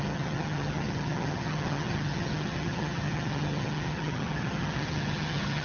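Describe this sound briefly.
Steady construction-site noise: a heavy engine running at a constant speed, a low hum under an even hiss.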